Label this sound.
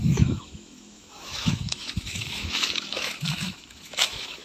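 leaf rustling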